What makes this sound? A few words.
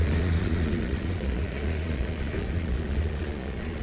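freight train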